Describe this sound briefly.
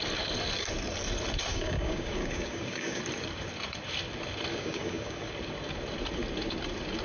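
1/10-scale RC rock crawler (Axial SCX10 II with an 80-turn motor) driving over the forest floor.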